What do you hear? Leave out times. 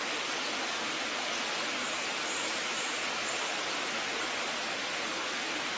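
Steady rainforest ambience.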